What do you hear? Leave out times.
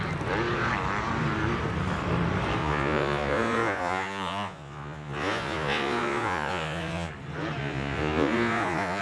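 Several motocross bikes' engines revving hard on a dirt track, overlapping, their pitch repeatedly climbing and dropping as the riders accelerate, shift and back off.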